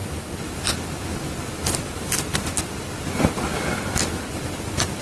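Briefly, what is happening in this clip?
About a dozen faint, irregularly spaced small clicks and ticks of a thin plastic pry tool working under the heat-softened, glued plastic top cover of an HTC Desire Eye phone, lifting it from one corner.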